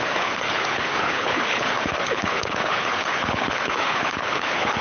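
Heavy rain falling without let-up: a dense steady hiss with many separate drops pattering close by.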